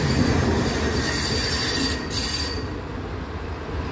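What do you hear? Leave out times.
Renfe Class 592 diesel multiple unit pulling away from the platform.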